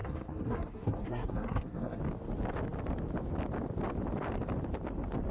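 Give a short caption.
Steady rumble of a car travelling at speed on an expressway, with wind buffeting the microphone in irregular gusts.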